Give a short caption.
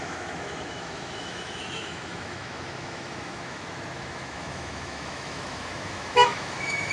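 Hill-road traffic.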